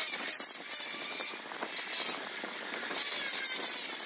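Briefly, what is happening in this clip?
Handheld rotary tool with a small burr grinding inside a Yamaha RX135 two-stroke cylinder in repeated short bursts, cutting an extra intake port.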